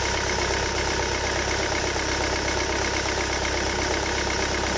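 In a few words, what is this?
diesel engine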